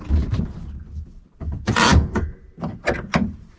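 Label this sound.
vehicle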